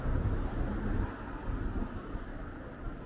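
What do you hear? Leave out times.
Street noise: a steady wash of passing road traffic, with a low rumble underneath.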